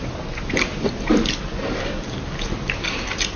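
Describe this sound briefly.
A person eating spicy snails: wet chewing, sucking and smacking as the snail meat is pulled and sucked from the shells, with irregular sharp clicks.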